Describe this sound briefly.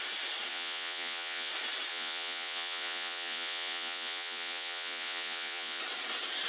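Plasma cutter cutting through the back lip of a wheel rim: a steady, unbroken hiss.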